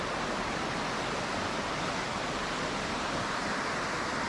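A swollen river in flood, its fast water rushing in a steady, even noise. The sound cuts off suddenly near the end.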